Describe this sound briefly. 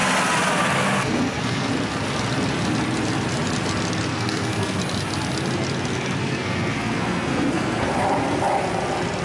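Duramax diesel engine of a lifted Chevy mud truck running at low speed while the truck creeps through mud, engine pitch rising and falling gently.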